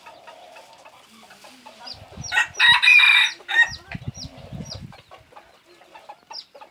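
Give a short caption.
Jungle fowl roosters crowing.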